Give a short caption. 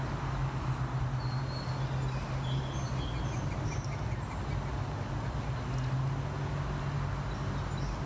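A steady low engine hum.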